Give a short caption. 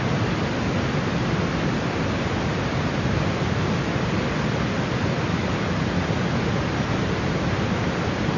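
Small waterfall: water pouring steadily over a low weir and rocks, an even rushing that does not change.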